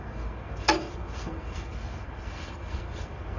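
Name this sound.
rubbing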